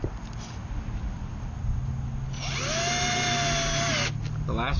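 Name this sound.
cordless drill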